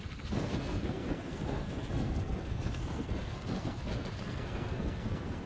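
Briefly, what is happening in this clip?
Wind buffeting the camera microphone over the rumble of a mountain bike's tyres on a dirt and leaf-covered trail, with short knocks and rattles from the bike as it rides over bumps.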